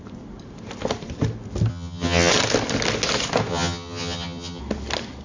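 Modular power-supply cables and their connectors being handled: scattered light clicks and taps, with a spell of crinkling about two seconds in that lasts about a second and a half, like plastic packaging being handled.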